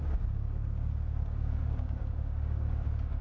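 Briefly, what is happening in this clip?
Light propeller aircraft's engine and propeller running close up, on the runway for takeoff.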